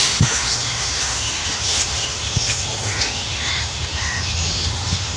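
Pigs rooting through plastic rubbish: scattered rustling and crinkling, with a sharp knock about half a second in. Small birds chirp over a low steady background rumble.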